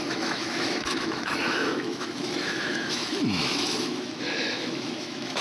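Fig leaves and branches rustling as the camera is pushed through the foliage, in soft intermittent brushes with a couple of light clicks. About three and a half seconds in there is one short low sound that falls in pitch.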